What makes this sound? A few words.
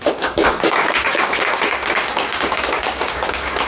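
applause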